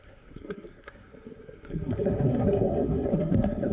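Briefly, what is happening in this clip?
A scuba diver's regulator breathing underwater.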